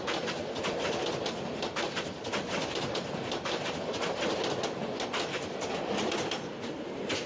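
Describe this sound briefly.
Brahmaputra Express intercity passenger coaches passing close by at speed. The wheels clatter over the rail joints in a fast, steady run of clicks over a continuous rolling rumble.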